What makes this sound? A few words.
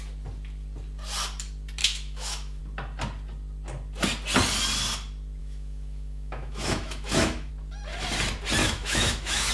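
drill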